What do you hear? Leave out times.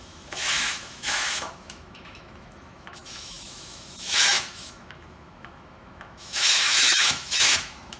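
Short spurts of compressed air hissing from an air chuck as a small wagon tire with an inner tube is inflated: five separate bursts.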